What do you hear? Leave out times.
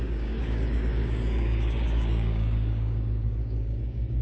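Road traffic.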